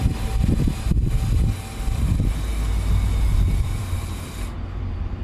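Small electric motors and plastic gearing of a Lego Technic recovery truck's crane whirring as the winch hoists a Lego front loader by its rear, over a low rumble. The high part of the whirr stops about four and a half seconds in.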